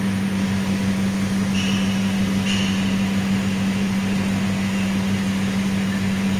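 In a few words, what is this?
contactor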